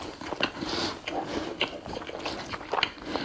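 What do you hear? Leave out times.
Chewing and biting through a mouthful of ground-meat pizza, with many short wet mouth clicks and smacks.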